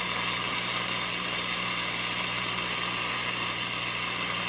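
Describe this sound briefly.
Wire-feed welder running two long continuous beads on steel.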